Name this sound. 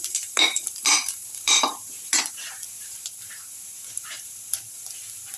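spatula stirring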